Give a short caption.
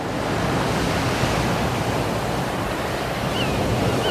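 River water rushing past, a steady even noise.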